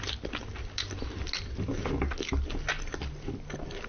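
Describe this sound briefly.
Close-miked eating of homemade puff-pastry pizza: biting and chewing the crisp, flaky crust.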